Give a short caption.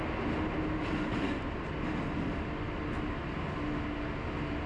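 Interior running noise of a JR 415-series electric train at speed in a tunnel: a steady, loud rumble of wheels and running gear.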